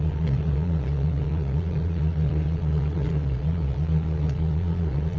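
A steady low hum that cuts off suddenly at the end.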